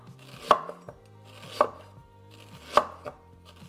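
Chef's knife slicing fresh ginger on a wooden cutting board: five sharp knife-on-board chops, roughly a second apart.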